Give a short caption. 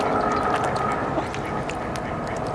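Mallard ducks quacking and dabbling in shallow pond water close by.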